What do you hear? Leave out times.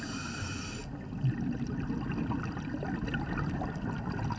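Scuba regulator breathing underwater.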